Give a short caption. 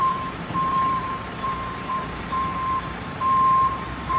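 JCB telehandler's backup alarm beeping steadily while it reverses.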